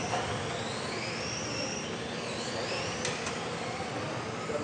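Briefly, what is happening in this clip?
Several 1:10 electric RC touring cars racing, their motors whining up and down in pitch over and over as they accelerate and brake through the corners, over a hum of voices in the hall.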